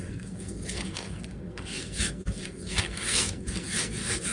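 Hands rubbing a thin paper napkin flat onto a glued paper page: soft papery swishing strokes, faint at first, then a quick run of them from about two seconds in.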